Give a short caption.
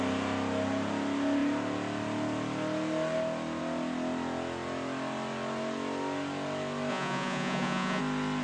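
Ford 347 stroker small-block V8 with Borla stack injection running loud on an engine dyno, making a full-throttle power pull under load.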